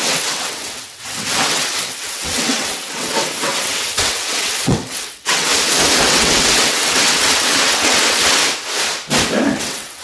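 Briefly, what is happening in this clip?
Plastic wrap crinkling and rustling as it is pulled off a resin 3D printer, with a few knocks as the printer is handled on a wooden table.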